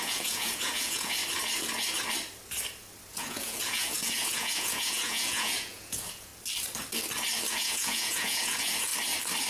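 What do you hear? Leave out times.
A metal utensil stirring flour into thick sour-cream cake batter in a mixing bowl, scraping and clinking against the bowl in long stretches with brief pauses.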